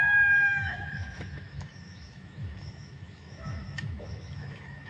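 Rooster crowing, a long call that ends about two seconds in, with a steady low rumble underneath.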